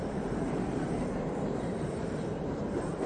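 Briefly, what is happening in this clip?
New York City subway train running in a station, a loud steady rumble of wheels on track.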